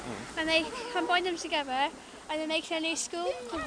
Efford Walk Two: Talking about High View - Talking about High View